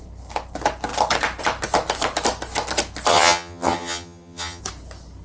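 Tarot cards being shuffled by hand: a quick, dense run of papery card clicks, starting about half a second in and stopping about three and a half seconds in.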